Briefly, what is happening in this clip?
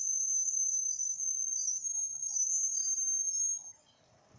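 B2-class tram squealing as it rolls slowly along the platform: one loud, high-pitched squeal, steady with a slight waver.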